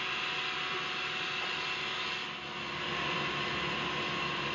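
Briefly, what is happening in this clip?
Sawmill band saw running steadily with a constant whine.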